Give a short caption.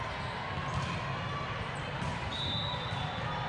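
Busy volleyball hall ambience: balls thumping and bouncing on the courts with a background murmur of voices, echoing in the large hall.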